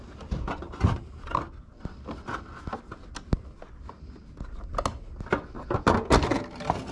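Handling noises as a zip tie is worked free and a cardboard plate is pulled out from in front of a side-by-side's radiator: scattered clicks, rubs and knocks, busiest in the last three seconds.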